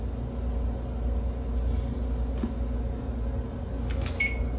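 Steady low hum with a faint high whine, and one short beep from the electric oven's keypad about four seconds in as the lowered bake temperature is entered.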